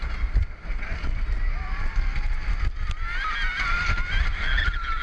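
Wind buffeting the microphone of a camera on a moving wooden roller coaster, with a deep, continuous rumble. From about two and a half seconds in, riders scream in high, wavering voices.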